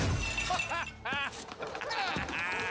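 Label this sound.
laughter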